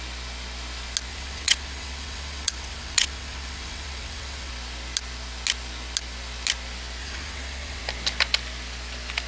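Computer mouse buttons clicking sharply, about eight clicks in pairs. Near the end come a few softer, quicker keyboard taps as a word is typed. A steady low hum runs underneath.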